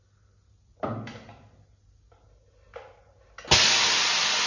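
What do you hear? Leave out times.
EMMEGI ITACA hydro-pneumatic corner crimper working through a cycle.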